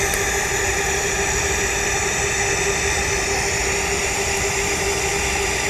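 TIG welding arc on carbon steel at about 85 amps, DC: a steady, even hiss with a faint steady hum under it.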